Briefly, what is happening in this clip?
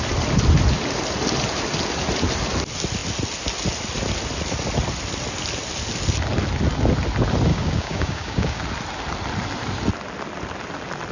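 Rain falling steadily, a hiss of raindrops with low rumbles at times; the sound changes abruptly several times.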